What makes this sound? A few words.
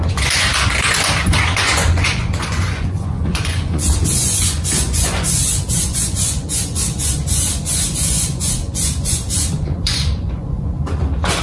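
spray bottle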